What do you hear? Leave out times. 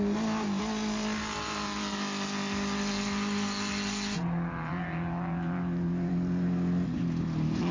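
Off-road race vehicle's engine running hard at high revs.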